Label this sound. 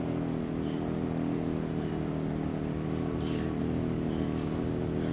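engine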